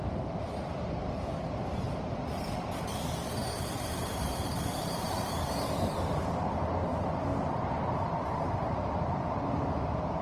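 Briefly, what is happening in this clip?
SMRT CT251 metro train running underground, heard from inside the car: a steady rumble of wheels on rail.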